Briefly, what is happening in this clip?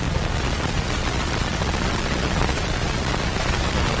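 Steady hiss with faint scattered crackles over a low steady hum: the surface noise of an old film soundtrack with nothing yet playing on it.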